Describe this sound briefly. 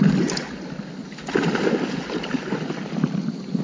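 Shallow river water sloshing against a gravel bank, with scattered clicks and crunches of stones.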